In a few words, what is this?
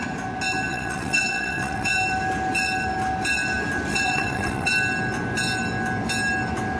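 crossing bell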